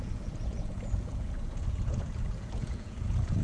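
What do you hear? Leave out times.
Lake water lapping and splashing at a kayak, with wind rumbling on the microphone.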